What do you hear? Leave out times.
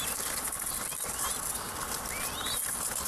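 Mourning dove fledglings fluttering their wings and shuffling against a parent in the nest as it feeds them, over a steady hiss. Short high chirps come and go throughout.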